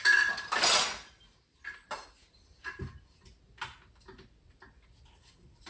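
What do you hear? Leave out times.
Dishes, pans and cutlery being handled and put away.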